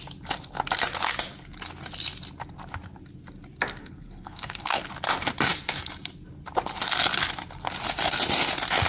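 Packaging being crinkled and torn open by hand: irregular rustling and crackling, sparse at first, then a denser, longer stretch in the second half.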